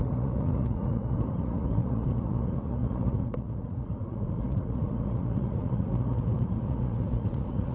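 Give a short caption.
Low rumble of wind and traffic noise on a moving camera.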